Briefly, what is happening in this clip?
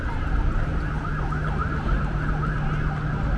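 Emergency vehicle siren in a fast yelp.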